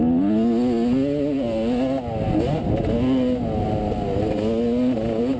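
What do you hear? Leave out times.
1989 Honda CR250R's single-cylinder two-stroke engine ridden hard on board around a dirt motocross track, revving up and down: the pitch climbs under throttle and drops sharply several times as the throttle is chopped.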